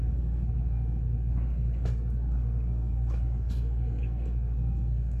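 A person chewing shrimp with the mouth closed: a few faint, soft, scattered clicks over a steady low hum.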